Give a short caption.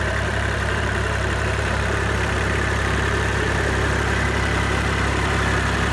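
Kubota L2601 compact tractor's diesel engine idling steadily, a constant low hum.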